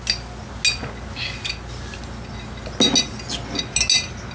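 A metal straw clinking against a glass mason jar, several short sharp clinks, the loudest about three and four seconds in.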